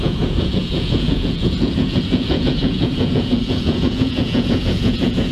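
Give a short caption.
A steam locomotive working a train as it draws near: rapid exhaust beats and wheels clattering on the rail joints, with a hiss of steam, growing steadily louder.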